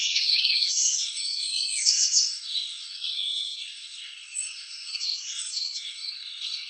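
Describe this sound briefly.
A chorus of small birds chirping and twittering, many short overlapping calls that swell and fade in loudness.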